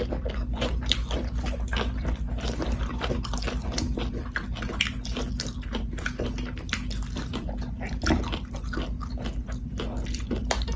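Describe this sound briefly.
Tortilla chips from loaded nachos being bitten and chewed close to the microphone by two people.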